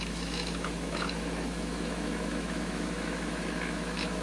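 Vibratory brass-case tumbler running: a steady low motor hum under the dense hiss and rattle of polishing media and brass cases shaking in the bowl.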